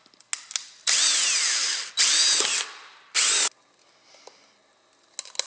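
Electric drill running in three short bursts, boring a hole through a plastic bottle cap; its pitch falls during the first burst and rises then falls in the second. A few light plastic clicks follow near the end as the hose is worked into the hole.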